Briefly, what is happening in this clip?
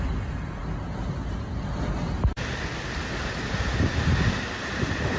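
Typhoon wind blowing hard in gusts with heavy rain, buffeting the microphone.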